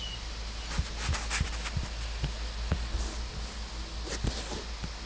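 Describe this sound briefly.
Light taps and knocks of fingers handling and drawing on a tablet touchscreen, scattered irregularly over a steady low hum.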